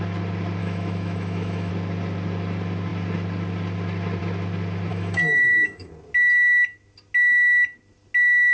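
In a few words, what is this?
microwave oven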